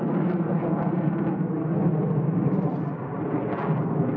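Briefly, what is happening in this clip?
Loud jet engine noise from a Sukhoi jet aircraft flying a display pass: a steady, heavy rumble broken by sharp crackles.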